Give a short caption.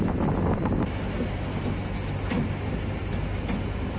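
Tourist train riding along steadily, its engine humming low under a constant running rumble with small rattles and clicks.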